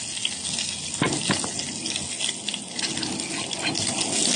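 Cubes of beef fat sizzling in a frying pan as they render, faint at first and louder near the end. Two sharp knocks come about a second in.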